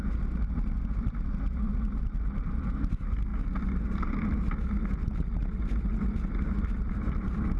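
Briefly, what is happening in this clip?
Steady rushing rumble of wind and tyres on asphalt, picked up by a GoPro mounted on a mountain bike during a fast road descent.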